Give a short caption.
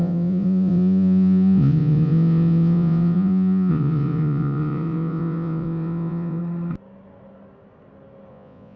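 Rally car engines on a gravel stage, running hard: a car accelerates past, its engine note climbing and dropping at an upshift.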